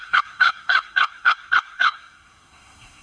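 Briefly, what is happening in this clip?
Turkey yelping.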